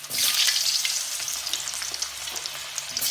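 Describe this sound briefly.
Sliced sausages frying in hot oil in a wok.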